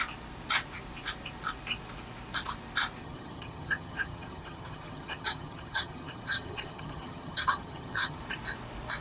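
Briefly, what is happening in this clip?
Brause Steno "index finger" dip-pen nib scratching across paper in short, irregular strokes as it writes by hand. The sound is faint.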